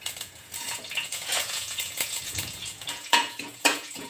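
Mustard seeds crackling and popping in hot oil in an aluminium pressure cooker, with fenugreek seeds and urad dal frying along with them. From about three seconds in, a metal ladle stirs and knocks against the side of the pot several times, and these knocks are the loudest sounds.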